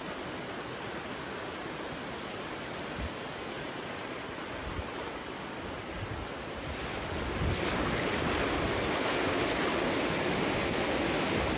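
Ocean surf washing onto a beach, with wind gusts thumping on the microphone now and then. The wash grows louder and brighter about halfway through.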